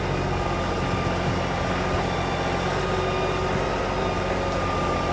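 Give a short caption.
LS XR3135 compact tractor's diesel engine running steadily while the front loader grades dirt.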